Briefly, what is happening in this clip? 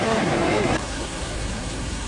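Ocean surf washing onto a sandy beach, with wind rumbling on the microphone.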